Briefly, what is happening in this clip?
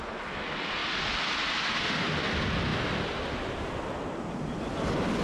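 Sea waves breaking on the shore.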